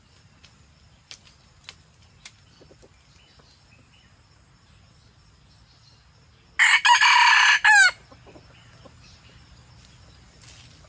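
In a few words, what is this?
rooster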